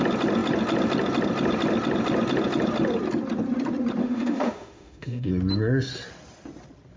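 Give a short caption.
Bernina sewing machine stitching a zigzag through a paraglider line with a fast, even needle rhythm.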